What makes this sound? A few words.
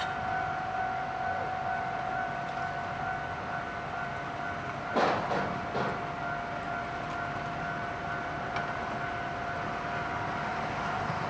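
tone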